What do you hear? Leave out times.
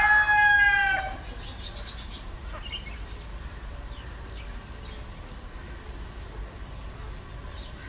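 A bird calling.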